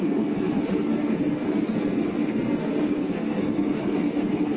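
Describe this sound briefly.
Jet airliner's engines at takeoff power during the takeoff roll, heard from inside the cabin: a loud, steady rush of noise with a constant low hum running through it.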